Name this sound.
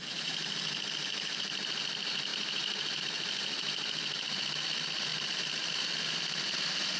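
electric motor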